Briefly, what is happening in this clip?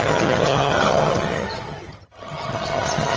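Arena crowd noise at a college basketball game, carried through a TV broadcast.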